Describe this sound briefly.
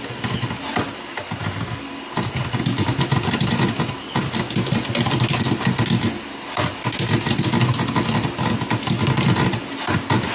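Typing on a green BOW wireless keyboard with round keycaps: quick runs of key clicks broken by short pauses. The keyboard sits on a laptop mat, which keeps the clicking from being too loud.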